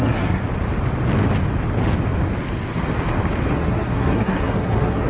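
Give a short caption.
Wind buffeting the microphone of a motorcycle riding at about 40 mph, with the engine running underneath.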